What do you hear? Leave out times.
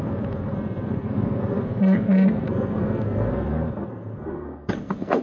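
Car driving on a road with its engine and tyre noise.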